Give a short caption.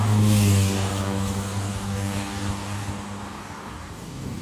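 Scania 124G truck's big straight-six diesel idling with a steady, fast throb. Vehicles pass on the wet road with a hiss of tyres.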